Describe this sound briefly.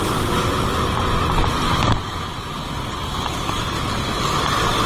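Steady road noise of motor traffic.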